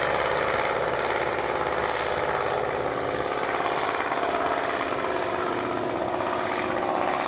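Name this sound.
floatplane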